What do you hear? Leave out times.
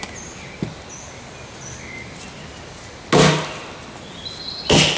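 Axe chopping into wood.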